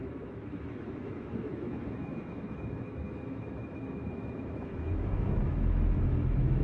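A deep, dense rumbling drone that swells heavier and louder about five seconds in.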